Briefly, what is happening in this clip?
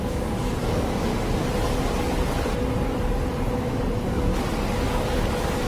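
Outdoor shoreline ambience: wind on the microphone and small waves on the rocks, with a steady hum running underneath.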